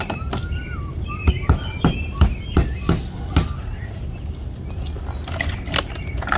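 Hammer driving nails through the nailing hem of vinyl siding into a plywood wall: about seven quick, sharp strikes in a burst of two seconds, followed by a few lighter clicks as the siding is handled.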